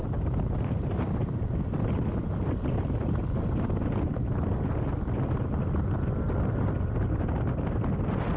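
Loud, steady wind rushing and buffeting on the microphone of a moving Yamaha scooter, with the scooter's running noise underneath.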